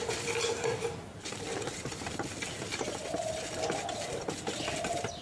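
Wooden spatula stirring whole spices and dried red chillies around a steel kadhai as they dry-roast on low heat: faint, scratchy scraping and rattling of seeds with scattered light clicks.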